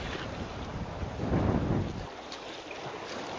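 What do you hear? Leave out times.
Wind buffeting the microphone over waves surging on the shore.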